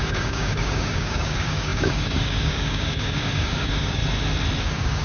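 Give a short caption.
Airbrush spraying acrylic paint: a faint, steady hiss of air and paint.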